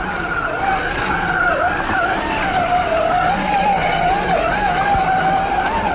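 Small electric RC-crawler drivetrain whining, a 540 35T brushed motor, its pitch wavering up and down with the throttle as the truck pushes through mud and water.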